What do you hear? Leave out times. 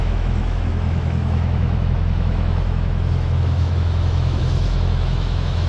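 Boat engine droning steadily while under way, with the wake churning and rushing behind the stern and wind buffeting the microphone.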